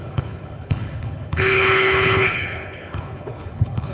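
Basketballs bouncing on a gym floor during warm-ups, a scatter of single knocks. Midway, a loud buzzer-like tone sounds for about a second, and its echo dies away in the hall.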